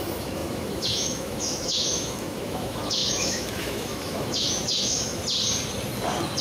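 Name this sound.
nature ambience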